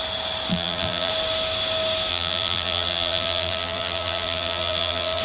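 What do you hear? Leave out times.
Canister vacuum cleaner running steadily, a constant whine over a rushing hiss, as its hose is worked over fabric sofa cushions.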